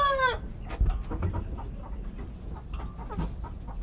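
The end of a rooster's crow: a long held call that drops away and stops about half a second in. After it come only faint scattered clicks and knocks.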